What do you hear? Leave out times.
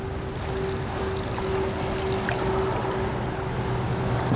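Muffled water sound through a submerged camera's microphone: a low rumble with dense fine crackling and gurgling.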